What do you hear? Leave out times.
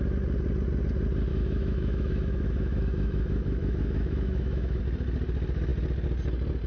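Kawasaki ZX-10R sport bike's inline-four engine, heard from the bike, with the revs falling steadily as it slows down.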